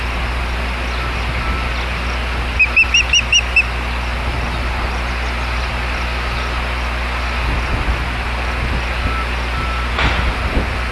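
Osprey giving a quick run of about six short whistled chirps, about two and a half seconds in, over a steady low electrical hum. A single click near the end.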